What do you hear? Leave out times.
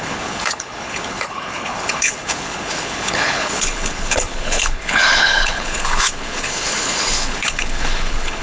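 Metal camping cookware and utensils clinking and scraping as noodles are tipped from a stainless steel cup into a pot of stew and rice is scooped with a wooden spoon. Irregular sharp clicks throughout.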